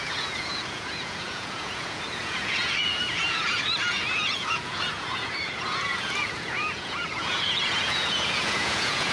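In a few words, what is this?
gulls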